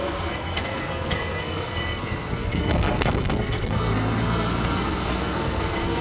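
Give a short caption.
The petrol engine of a 1937 Leyland FTA3 fire engine running under way after an overhaul, a steady engine note with road noise.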